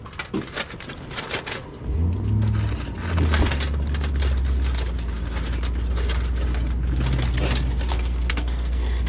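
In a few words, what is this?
food wrapping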